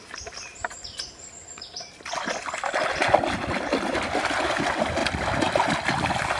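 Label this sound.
water splashing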